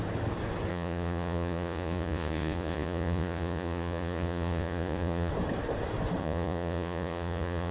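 Express passenger train running along the line, heard from on board: a steady rumble with wheels clacking over rail joints, the sharpest clack about two seconds in.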